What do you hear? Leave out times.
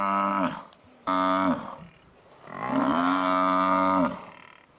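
African buffalo bellowing in distress while lions pull it down.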